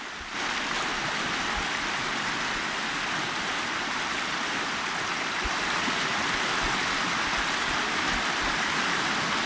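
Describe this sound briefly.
Fast, shallow mountain river rushing over rocks in white-water rapids, a steady loud rush.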